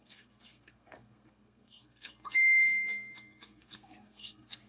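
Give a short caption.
Light clicks and taps of small objects being handled on a workbench.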